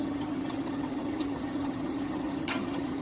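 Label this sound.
deep frying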